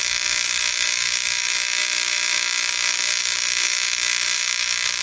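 AC TIG welding arc on aluminum, giving a steady, high-pitched electric buzz as a bracket tab is welded onto the frame.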